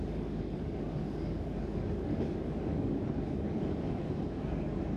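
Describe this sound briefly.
Stockholm Metro C15 train running through a tunnel, heard from inside the carriage.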